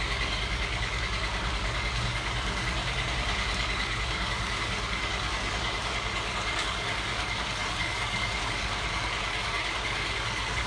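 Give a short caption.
Battery-powered homemade magnet crankshaft machine running, its small 12 V electric motor and spinning parts giving a steady high whine over a low hum.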